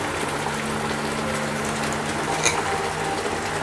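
Spiced egg curry gravy simmering in a kadai over a gas flame, a soft steady bubbling with a faint tick or two, over a low steady hum.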